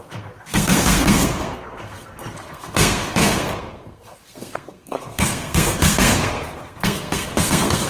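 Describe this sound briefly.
Boxing gloves punching a heavy bag: quick combinations of several hard thuds each.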